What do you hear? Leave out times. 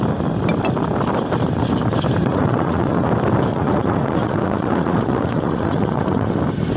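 Steady wind rush and buffeting on the microphone of someone travelling along a road, with the running noise of the vehicle underneath.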